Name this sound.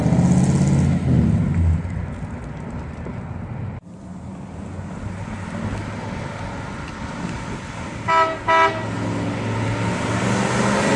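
car engine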